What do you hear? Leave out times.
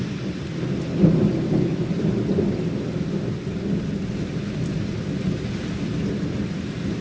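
Thunder rumbling over steady rain, heard from indoors through a window.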